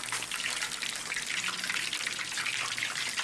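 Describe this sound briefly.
Whole scorpionfish deep-frying in oil in an iron pan: a steady, dense sizzle and crackle of bubbling oil. This is its first, lower-temperature fry at about 160 °C.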